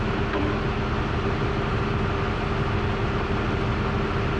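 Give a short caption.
Steady mechanical hum with a constant low drone and a couple of faint clicks.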